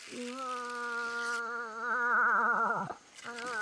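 A moose call: a long nasal moan of about three seconds that wavers in pitch in its second half and slides down at the end. A shorter second call follows near the end, with a hiss over the first second and a half.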